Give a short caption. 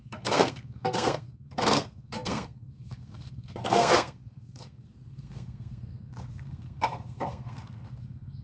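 Lumps of hardened, set cement being pounded with a long-handled bar on a concrete floor.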